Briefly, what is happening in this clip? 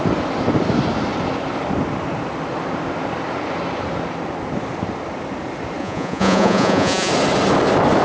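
Heavy diesel trucks on the move.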